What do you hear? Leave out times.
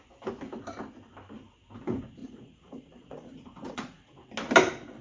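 Plastic clicks, taps and rustles of a Ford F-150 keypad door handle assembly and its wiring being handled and fed into the door.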